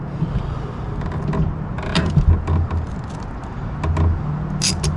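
A ratcheting cable cutter being handled and its jaws worked open, giving a few sharp clicks about two seconds in and again near the end.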